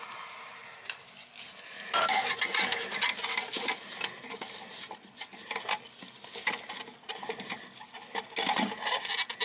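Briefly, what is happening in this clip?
Irregular clicks, clacks and scraping of the plastic flush valve, its ball chain and gloved hands against the inside of a toilet tank as the flush valve is worked loose.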